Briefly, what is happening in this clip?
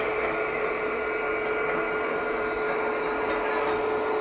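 An OO gauge Class 66 model locomotive's DCC sound decoder playing a steady diesel engine sound through its small speaker as the model moves off slowly, with the low-speed creaking of wheels on rails from its flange-squeal function.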